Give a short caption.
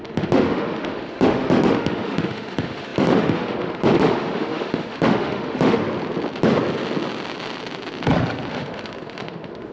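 A 418-shot fireworks compound cake firing.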